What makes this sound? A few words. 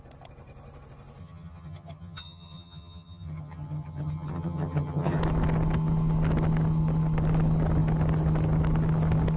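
motorboat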